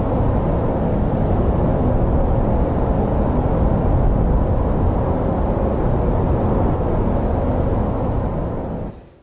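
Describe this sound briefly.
Low, steady rumble of a glacier's calving face breaking apart and huge icebergs rolling over, with no distinct cracks standing out.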